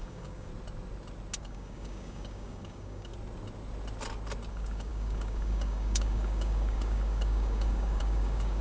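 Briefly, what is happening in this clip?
Low road and engine rumble heard from inside a moving car.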